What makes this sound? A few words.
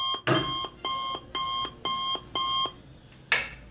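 alarm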